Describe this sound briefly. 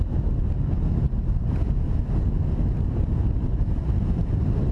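Steady wind noise from the airflow of a hang glider in flight buffeting the wing-mounted camera's microphone, a loud, even rumble heaviest in the bass.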